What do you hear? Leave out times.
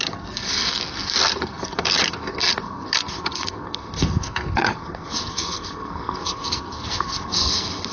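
Hand work under a car bonnet: clicks, clatters and scrapes as the plastic air-filter housing is taken apart and a socket ratchet wrench clicks on the bolts.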